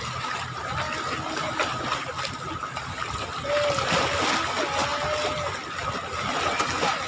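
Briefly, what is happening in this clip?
Small choppy sea waves lapping and splashing at the water's edge, with a thin steady high tone behind them.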